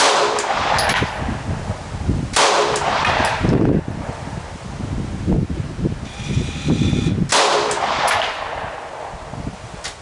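Three rifle shots, about two and a half and then five seconds apart, each with a short echo trailing after it.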